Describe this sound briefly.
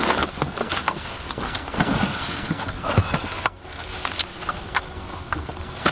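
Crinkling and rustling of the plastic bag wrapped around a new fridge freezer, with cardboard scraping, as it is lifted out of its box and the plastic is pulled off.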